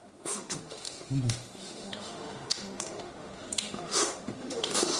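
Close-up eating sounds of raw peeled shrimp dipped in sauce: wet chewing, lip smacks and slurps in short bursts, with a brief low hum about one and a half seconds in.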